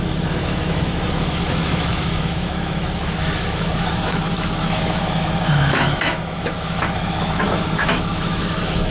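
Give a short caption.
Tow truck's engine running at a steady speed to drive the winch, a continuous mechanical drone.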